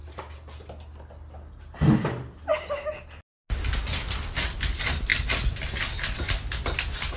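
Small dog panting fast, about six quick breaths a second, after a quieter stretch of room sound with one short low sound.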